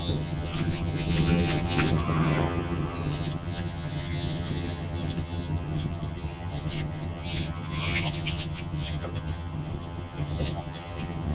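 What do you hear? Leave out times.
Unboxing: cardboard box flaps rubbing and tearing, plastic bags crinkling, and the plastic-wrapped parts of a ring light and tripod rattling and clicking as they are handled.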